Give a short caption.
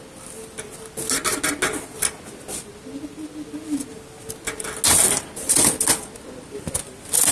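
Red canaries moving about their wire cage: scattered light clicks, taps and rustles as they hop on wooden perches and peck.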